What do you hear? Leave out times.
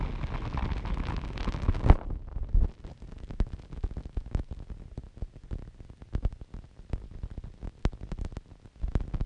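Heavy rain close on the microphone.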